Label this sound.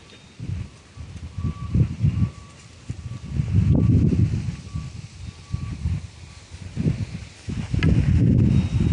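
wind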